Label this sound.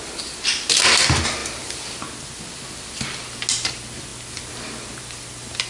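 scissors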